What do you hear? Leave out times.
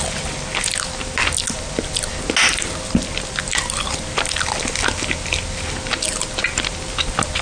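Close-up mouth sounds of someone eating soft dessert cake: quiet chewing with many short, wet clicks and smacks scattered irregularly, over a faint steady hum.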